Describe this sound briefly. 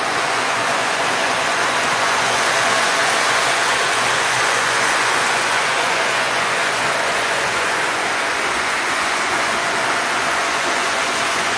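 O scale model train running on the layout's track: a steady rolling rush with a faint steady hum underneath, unbroken throughout.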